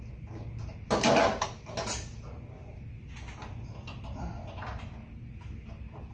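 Hand-work on a go-kart's metal electrical panel while a reversing solenoid is being hooked back up: a loud clatter about a second in, a smaller knock just after, then light clicks and rustles of parts and cables being handled.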